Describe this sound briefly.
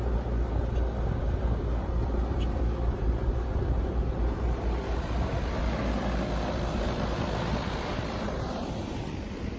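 Outdoor packaged air-conditioning unit (model Q7RD-024K) running with a steady low hum and fan air noise.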